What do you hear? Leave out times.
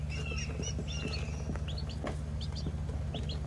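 Penciled call ducklings peeping.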